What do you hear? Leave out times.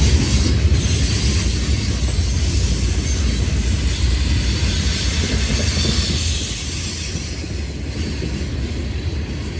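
Freight train rolling by on the rails.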